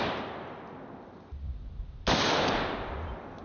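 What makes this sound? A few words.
rifle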